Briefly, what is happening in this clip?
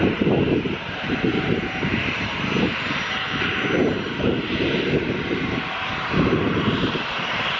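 Twin turbofan engines of a NAM Air Boeing 737 running at taxi power as the jet rolls slowly along the runway: a steady jet whine and rush, with wind buffeting the microphone in uneven gusts.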